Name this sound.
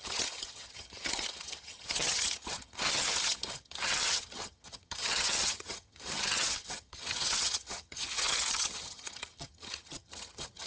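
slime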